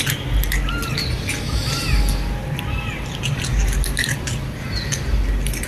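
A crowd of cats eating, their chewing making many quick, crisp clicks. A bird chirps about six times with short arched calls near the start, over an intermittent low rumble.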